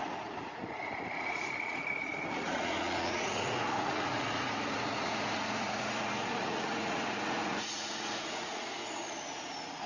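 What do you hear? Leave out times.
Tatra 815 6x6 trial truck's diesel engine working through deep mud. It runs steadily with a high whine.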